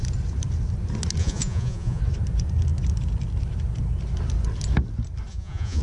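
Wind rumbling on the microphone, with scattered sharp clicks and clinks of metal carabiners and rope hardware on a tree climber's harness; one louder clack about five seconds in.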